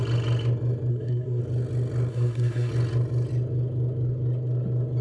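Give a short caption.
Hegner Multicut 2S scroll saw starting up and running with a steady low hum and a fast, even chatter from the blade stroke. Its blade is trimming the inside edge of a round opening in a wooden box piece, which adds a rasping cutting noise.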